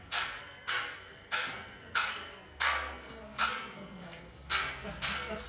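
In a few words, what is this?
footsteps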